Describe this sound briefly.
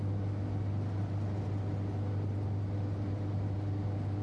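Steady running sound of a train heard from its front cab: a strong low hum with a few fainter steady tones over an even rolling noise, unchanging in level.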